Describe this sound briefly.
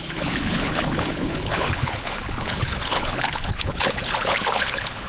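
Water splashing and sloshing as a bull redfish, held at the surface by a lip gripper, is released alongside a small boat. A steady low wind rumble runs underneath.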